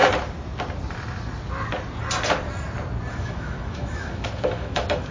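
Wire dog crate door clinking and rattling as it is handled: a few short metallic clicks, coming in pairs near the start, about two seconds in and about four and a half seconds in.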